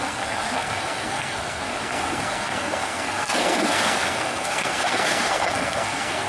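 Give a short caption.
Flowing stream water, a steady rushing.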